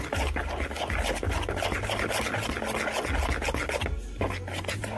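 Thick cornbread batter being stirred by hand in a bowl, the utensil scraping and clicking against the bowl in quick, irregular strokes, with a brief pause about four seconds in.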